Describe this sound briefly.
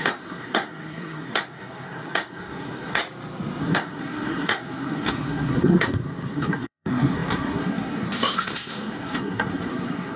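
Blacksmith's hand hammer striking red-hot steel on a small anvil.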